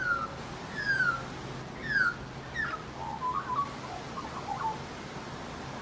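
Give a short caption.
Australian magpie singing.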